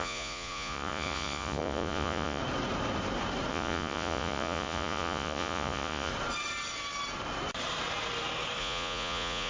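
Belt-driven sawmill machinery running steadily, with two shrill squealing bursts of about a second each, one just after the start and one about six and a half seconds in.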